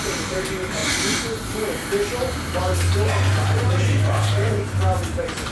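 A stack of trading cards being flipped through by hand, with a short rustle about half a second in and a few light clicks, under faint murmured speech. A low hum comes in for a couple of seconds near the middle.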